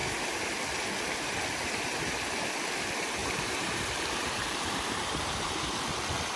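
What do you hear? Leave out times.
Shallow mountain stream rushing steadily over rocks, a constant watery rush.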